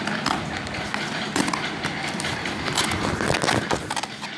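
Cardboard shipping box being handled and its flaps worked open: a run of sharp clicks and crackles, busiest near the end, over a steady low background rumble.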